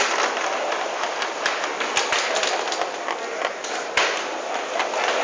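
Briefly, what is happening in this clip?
Model tram running on the layout's track.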